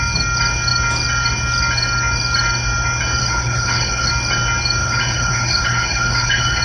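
Railway level-crossing bell ringing steadily, about two to three strikes a second, each strike ringing on, over a steady low rumble from the railway.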